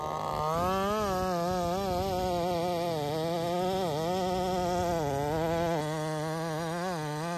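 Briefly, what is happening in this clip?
Two-stroke chainsaw cutting into a cottonwood trunk, running at high revs with its pitch wavering up and down as the chain loads in the cut.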